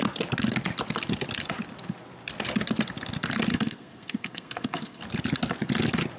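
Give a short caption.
Typing on a computer keyboard: quick runs of keystrokes in several bursts, with brief pauses between them.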